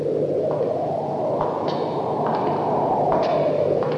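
Footsteps of two men walking along a stone prison corridor, each step echoing briefly, about one step every second or less, over a steady background hiss.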